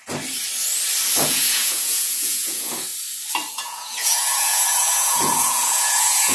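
Steam hissing steadily from the Bambino Plus's four-hole steam wand as it heats a jug of milk. About halfway a steady whistling tone joins the hiss, and there are a few dull knocks of handling.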